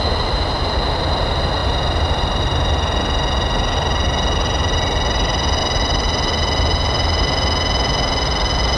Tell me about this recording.
In the woods, Sound of insects, Wind, Zoom H2n MS +XY